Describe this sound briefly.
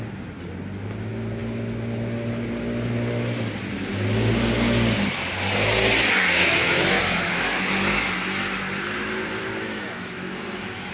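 Street traffic: vehicles driving past on the road beside the pavement.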